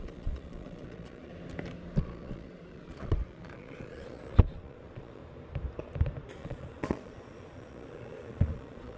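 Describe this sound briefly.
TIG welding arc on a pipe butt weld: a steady low hiss with scattered sharp clicks and crackles.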